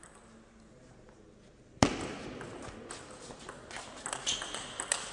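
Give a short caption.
Table tennis rally: a ball clicking off the paddles and the table in a quick, steady back-and-forth.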